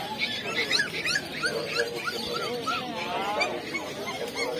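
A litter of puppies whimpering and yelping, with many short rising-and-falling cries overlapping one another.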